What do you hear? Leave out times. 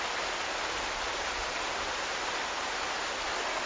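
Water falling in several thin streams down a stone wall into a pool, a steady splashing.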